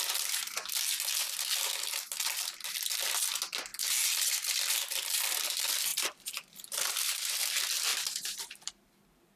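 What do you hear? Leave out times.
Foil wrappers of Panini Prizm hobby card packs crinkling and tearing as the packs are ripped open and the wrappers crumpled, nearly continuous with a few short breaks, along with the cards being handled.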